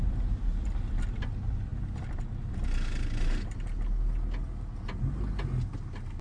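A car's engine and tyres rolling slowly over a sandy dirt road, heard from inside the car as a steady low rumble with scattered small clicks and knocks and a short rise in hiss about three seconds in.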